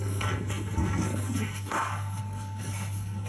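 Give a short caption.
French bulldog puppies playing on a tile floor: soft scuffles and small dog sounds.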